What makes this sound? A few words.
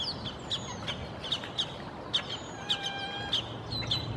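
alligator splashing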